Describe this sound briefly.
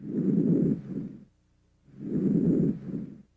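Normal vesicular breath sounds heard on auscultation of the chest.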